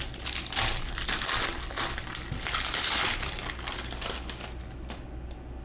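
Trading-card pack wrapper being pulled open and crinkled by hand: a run of crackly crinkles that die away about four seconds in.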